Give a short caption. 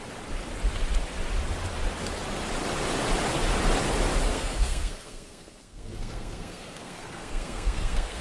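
Ocean surf: waves washing in as slow swells of rushing water that build and fall away.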